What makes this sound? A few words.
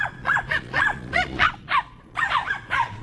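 dog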